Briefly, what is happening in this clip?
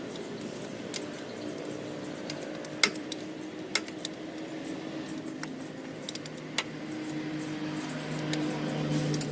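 Wrench work on the backplate bolts of a truck's steering knuckle.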